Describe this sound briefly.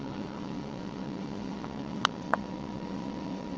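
A steady low hum in the room.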